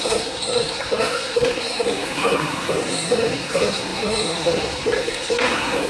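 Samosas deep-frying in hot oil in an iron kadhai, a fine steady sizzle. The metal slotted spoon knocks once against the pan near the end. A short squeak repeats in the background about three times a second.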